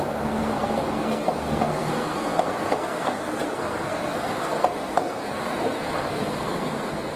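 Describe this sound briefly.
KiHa 48-based Resort Shirakami diesel railcar train running slowly past, its diesel engines giving a steady low drone and its wheels clacking over rail joints.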